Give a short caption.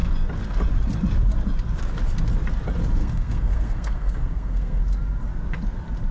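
Vehicle cabin noise while driving down a rough dirt road: a steady low engine and tyre rumble with frequent clicks and knocks from gravel and rattling.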